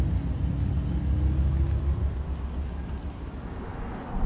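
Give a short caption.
Audi Q4 Sportback e-tron Concept electric SUV driving: a low hum with a faint rising tone as it gets under way.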